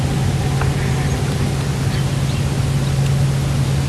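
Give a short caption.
Outdoor ambience: a steady low hum with faint bird chirps now and then.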